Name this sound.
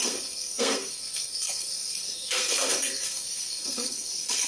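insects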